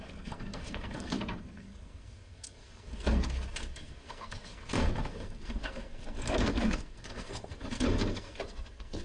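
Scattered clicks and knocks of hand tools working the fender bolts on a BMW E92 M3, with two sharper knocks about three and five seconds in, the second the loudest.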